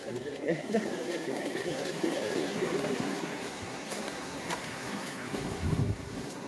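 Steady rush of flowing river water, with a dull low thump about six seconds in.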